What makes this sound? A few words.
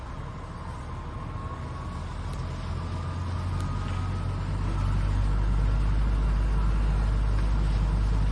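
fire engine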